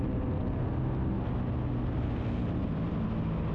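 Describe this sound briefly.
Kawasaki KFX450R quad's single-cylinder four-stroke engine running as it is ridden, mostly steady at low revs.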